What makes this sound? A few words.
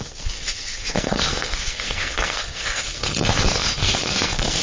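baking soda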